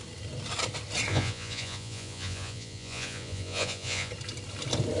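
Wooden spatula stirring sugar-coated peanuts in a metal pan: quiet, scattered rattling and scraping clicks. The peanuts are cooked, with their sugar coating set dry on them and no loose sugar left.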